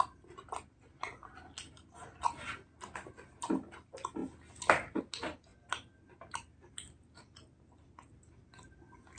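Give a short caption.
A man chewing food close to the microphone.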